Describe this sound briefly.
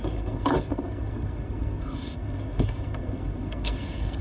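Handling noise on a wooden tabletop: a few short knocks and light clatter as small tools are put down and a multimeter with its test leads is set beside the battery.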